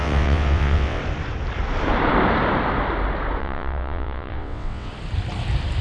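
Wind buffeting the microphone over small waves washing against a rocky shoreline, with a louder rush of water noise about one and a half seconds in.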